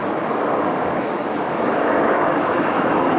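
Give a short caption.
Twin rear-mounted Rolls-Royce AE 3007 turbofans of an Embraer EMB-145XR regional jet on final approach and landing.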